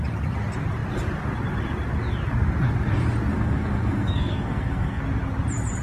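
A steady low rumble of outdoor background noise, with a few short, high bird chirps scattered through it.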